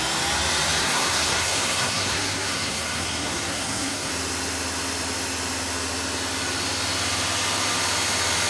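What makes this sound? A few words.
lathe spindle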